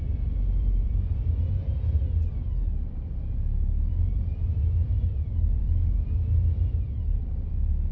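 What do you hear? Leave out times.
Volvo B7 double-decker bus on the move, heard from inside: a deep engine rumble with a drivetrain whine that falls as the bus slows and rises as it pulls away, several times over.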